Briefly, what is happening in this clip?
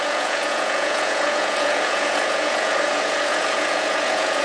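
Sanomat Euro Favorit whipped cream machine running steadily while it dispenses whipped cream.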